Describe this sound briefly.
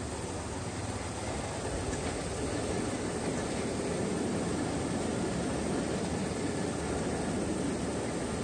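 Miniature-railway class 31 locomotive running steadily along the track.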